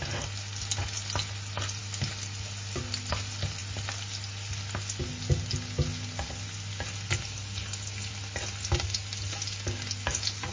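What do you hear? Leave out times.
Chopped garlic sizzling in hot oil in a non-stick kadai, stirred with a wooden spatula that clicks and scrapes against the pan many times. This is the garlic being fried until it turns a little brown. A steady low hum runs underneath.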